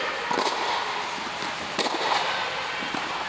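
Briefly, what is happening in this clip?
Tennis balls struck by rackets in a rally on an indoor court under an inflatable dome: sharp pops.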